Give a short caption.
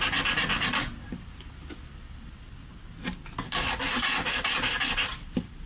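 A hard golden shower tree (Cassia fistula) seed rubbed back and forth on 220-grit emery paper in two spells of rapid, even scratchy strokes, with a short pause between. It is being scarified: the thick seed coat is worn through so the seed can take up water and germinate.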